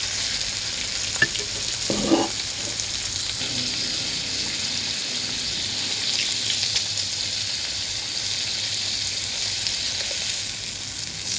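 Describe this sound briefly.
Pork slices sizzling on an electric grill pan.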